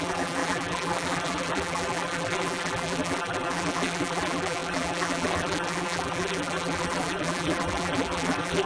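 Steady rain falling on garden foliage and wet ground: an even, unbroken hiss.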